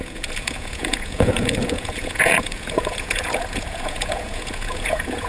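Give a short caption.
Underwater ambience picked up through a GoPro's waterproof housing: a muffled, steady water noise with a few sharp knocks and clicks.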